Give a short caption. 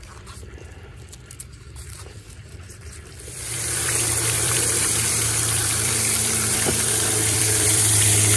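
Garden hose spraying water onto a wet tie-dyed cotton onesie in a plastic tray, rinsing out the dye.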